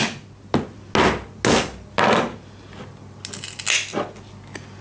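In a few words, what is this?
axe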